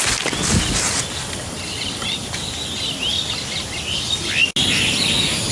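Small birds chirping over steady outdoor background noise, with some brief rustling in the first second.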